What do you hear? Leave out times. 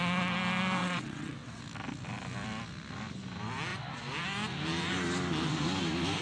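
Enduro dirt bike engine revving up and down as the rider works the throttle and gears through the course.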